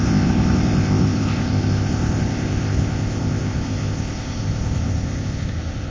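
Greaves engine of a walk-behind reaper running steadily while the reaper cuts through a standing crop, growing slightly fainter near the end as it moves away.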